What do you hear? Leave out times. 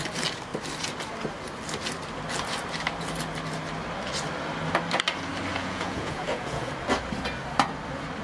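Kitchen utensils clicking and tapping in irregular runs: metal tongs on a steel pan, and a knife chopping a sausage into pieces on a paper tray, with a few sharper knocks against the stainless steel pans.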